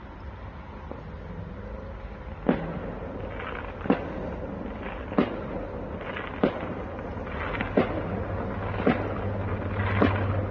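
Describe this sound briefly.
Fireworks going off.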